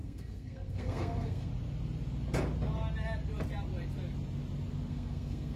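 A heavy truck's diesel engine idling, a steady low hum. One sharp click comes about two and a half seconds in.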